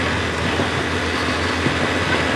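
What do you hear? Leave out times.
Benelli TRK 502X parallel-twin engine on the overrun going downhill, its exhaust popping irregularly, over steady riding noise.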